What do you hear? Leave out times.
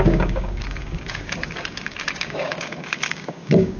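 Room noise.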